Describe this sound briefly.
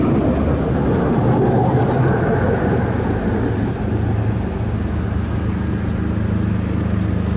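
Alstom Citadis 403 tram approaching and passing close by.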